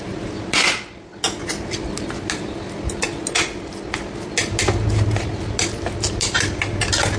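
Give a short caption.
Chopsticks tapping and clicking against a plate while mixing seasoning paste into raw beef.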